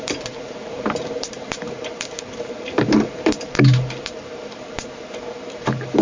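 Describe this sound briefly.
Irregular clinks, knocks and light metallic rattles of small gear being handled.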